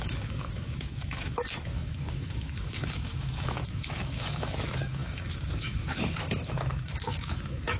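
Irregular sharp taps of a knife cutting through a green vegetable onto a wooden chopping board, the strongest about one and a half seconds in, mixed with the papery crackle of garlic skins being peeled by hand.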